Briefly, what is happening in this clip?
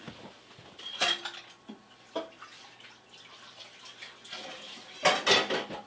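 A frying pan and kitchen utensils being handled and set down: a few separate clinks and knocks.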